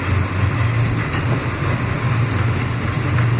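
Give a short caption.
Ride noise inside a moving NYC Subway R160B car (Alstom): a steady rumble of the train running on the track, with a few sharp clicks.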